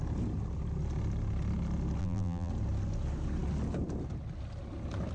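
A 90 hp Evinrude E-TEC two-stroke outboard running steadily at trolling speed, a constant low rumble, with wind and water noise around it.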